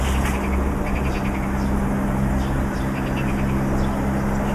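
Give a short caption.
Small birds chirping in short trills, with a steady low hum running underneath.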